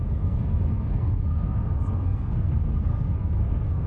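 Steady road noise inside a moving car's cabin: a deep engine and tyre rumble with tyre hiss from wet pavement.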